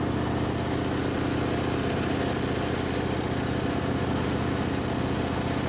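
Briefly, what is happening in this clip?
Engines of a Craftsman riding garden tractor and its pull-behind Craftsman roto tiller running steadily while tilling.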